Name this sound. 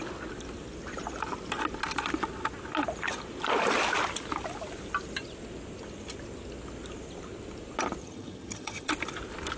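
water splashing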